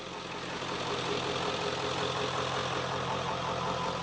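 Ford F-250's 7.3 Power Stroke turbo-diesel V8 idling steadily, with no revving.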